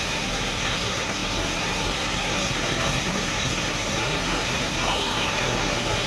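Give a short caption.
Helicopter's turbine and rotor running steadily in cruise flight, heard from inside the open doors-off cabin.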